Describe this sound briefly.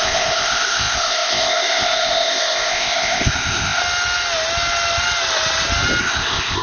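EGO 56-volt brushless 14-inch battery chainsaw cutting through a log, its motor whine holding a steady pitch that wavers slightly under load.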